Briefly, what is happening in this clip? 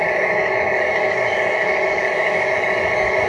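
RC model tipper truck running steadily: an even mechanical hum with a higher whine.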